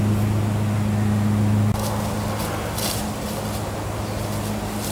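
A steady low hum under outdoor ambience. It drops in level about one and a half seconds in, and a few brief rustles follow.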